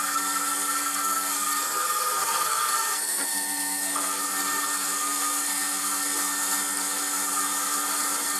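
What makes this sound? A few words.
lathe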